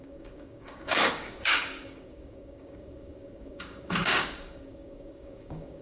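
Plastic parts of a Dyson V7 cordless vacuum clicking into place: two sharp snaps about half a second apart, then a third about three seconds later, as the cyclone and the clear bin's base latch shut.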